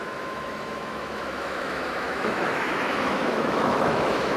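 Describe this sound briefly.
An electric train running past on the tracks below.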